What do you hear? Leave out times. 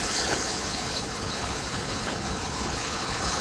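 Steam-hauled train, a locomotive numbered 34027, moving slowly through the station.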